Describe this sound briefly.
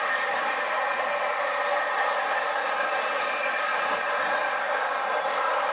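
Intermodal container freight train approaching and passing close by.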